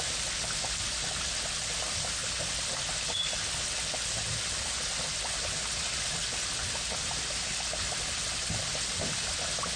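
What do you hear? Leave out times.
Chicken pieces deep-frying in hot oil in an enameled cast-iron Dutch oven: a steady, even sizzle with a few light pops and knocks scattered through it.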